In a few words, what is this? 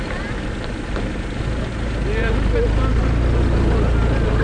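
truck engine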